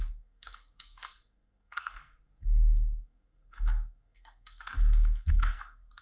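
Typing on a computer keyboard: keystrokes in irregular short runs with pauses between them, many landing with a dull low thud.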